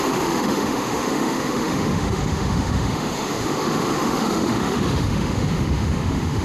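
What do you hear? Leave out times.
Ocean surf breaking on the shore, a steady wash that surges and eases in slow swells, with wind buffeting the microphone.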